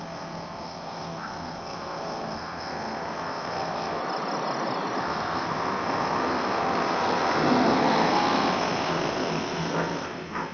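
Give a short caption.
Insects chirping in a steady, high, pulsing trill.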